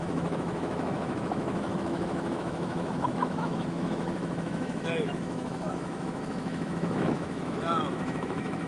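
Helicopter engine and rotor drone heard inside the cabin, a steady hum at an even level with a few fixed tones.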